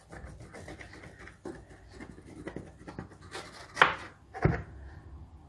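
Knife blade scraping along the sides of a metal baking pan and cutting through a freshly baked cornmeal cake: faint, scattered scraping, with two sharper clicks about three and a half seconds in.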